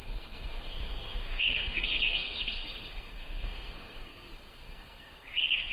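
Small birds singing: a quick run of chirping notes about one and a half seconds in and another near the end, over a steady low rumble.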